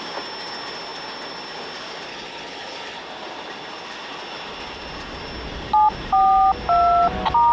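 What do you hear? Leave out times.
A long freight train rolling on jointed street track, creaking and clattering as it slowly grows fainter.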